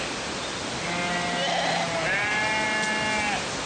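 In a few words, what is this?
sheep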